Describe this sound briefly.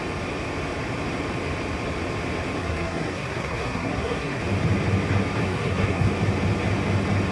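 Cab noise of X31, a Victorian Railways X class diesel-electric locomotive, running steadily.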